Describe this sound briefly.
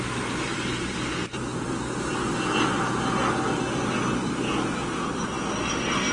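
Israel Aircraft Industries 1124 Westwind business jet's twin Garrett TFE731 turbofans during its takeoff run.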